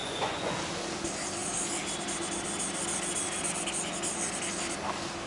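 Felt-tip marker scribbling on a whiteboard: a faint, quick run of back-and-forth strokes as a drawing is shaded in, from about a second in to about four and a half seconds in.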